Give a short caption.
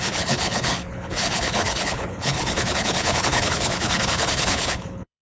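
Coarse metal sponge scrubbing a darkened, acid-soaked zinc plate to take off its dark surface layer.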